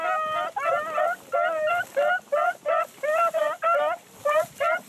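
A pack of hounds giving voice together: quick, overlapping bays at about four a second, with one longer drawn-out bay in the first second.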